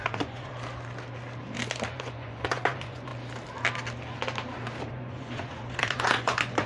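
Black plastic shipping bag crinkling and rustling as hands pull and tear it open, in irregular crackly bursts that grow busier and louder near the end. A steady low hum sits underneath.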